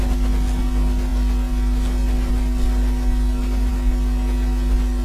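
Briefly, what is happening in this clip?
Steady electrical mains hum: an unchanging drone with a couple of constant tones above it, and nothing else standing out.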